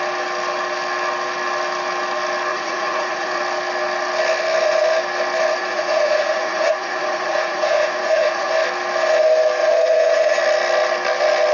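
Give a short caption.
Wood lathe running with a steady hum while abrasive is held against the spinning spalted cherry goblet blank.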